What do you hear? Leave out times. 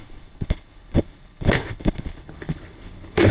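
A parcel being opened by hand: scattered sharp knocks and clicks with soft rustling of packaging.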